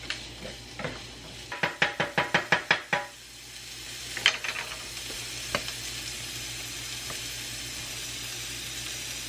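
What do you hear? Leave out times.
Chopped cabbage and carrots sizzling in hot olive oil in a nonstick frying pan, stirred with a wooden spatula that scrapes and clicks against the pan.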